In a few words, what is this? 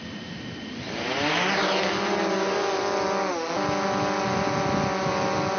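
drone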